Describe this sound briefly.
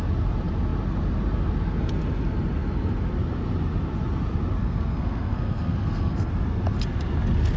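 Road noise heard inside a moving car's cabin on a wet, slushy freeway: a steady low rumble of tyres and engine.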